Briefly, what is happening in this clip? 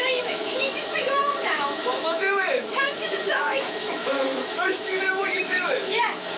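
Spray-tan machine's blower running steadily with a constant hiss of spray from the gun, which is left running nonstop.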